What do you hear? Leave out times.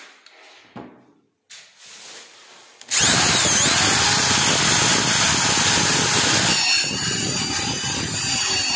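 Electric drill boring a hole through a wooden drawer front for a drawer lock's cylinder.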